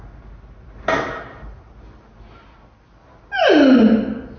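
A single knock about half a second in, then a voice gliding down in pitch for about a second, like a drawn-out sigh.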